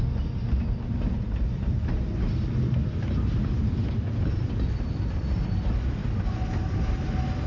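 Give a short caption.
Freight train of centerbeam flatcars loaded with lumber rolling past at close range: a steady heavy rumble of wheels on rail with clacking over the joints and faint thin wheel squeals.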